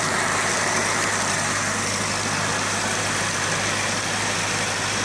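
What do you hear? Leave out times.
Farmall tractor engine running steadily while it powers an antique burr mill grinding soybeans, the engine and the mill's grinding making one unbroken mechanical din with a constant low hum.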